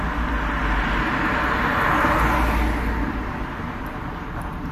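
Car passing on the street: a steady rush of traffic noise that swells about two seconds in and fades away toward the end.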